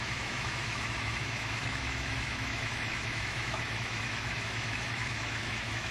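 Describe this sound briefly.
Hot oil sizzling steadily as a whole fish deep-fries in a wok, over a steady low hum.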